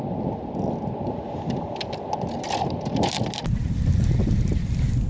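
Wind buffeting the microphone, a steady rumble that turns deeper and louder about three seconds in, with a few light clicks just before the change.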